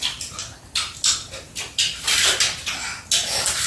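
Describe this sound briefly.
Several people eating rice and chicken curry with their fingers: an irregular run of close chewing and lip-smacking clicks.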